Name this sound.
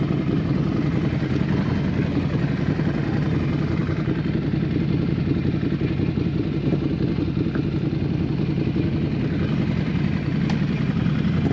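motorcycle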